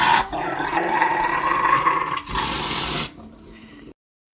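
Rottweiler growling while its nails are clipped, a long rumbling growl in three stretches with short breaks for breath, stopping about three seconds in.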